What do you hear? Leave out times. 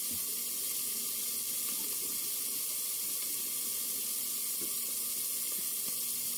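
Cubes of beef chuck searing in hot fat in an enamelled Dutch oven: a steady sizzle.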